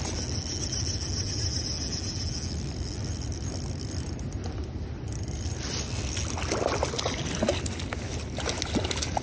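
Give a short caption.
Spinning reel being wound in.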